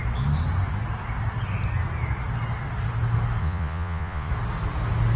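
Forest ambience: a short high chirp repeating a little more than once a second, a few bird calls, and a steady low rumble underneath.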